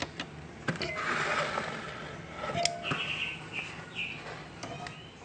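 Refrigerator compressor humming steadily, with a few sharp clicks and a short soft hiss about a second in. The refrigerant circuit is empty, lost through a leak.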